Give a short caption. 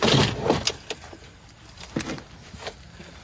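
Clanks and rattles of a landing net's metal handle being worked loose and popped out of the net inside a metal jon boat.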